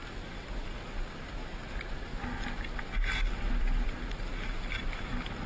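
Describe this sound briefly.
Deep powder snow hissing and swishing under a rider gliding through the trees.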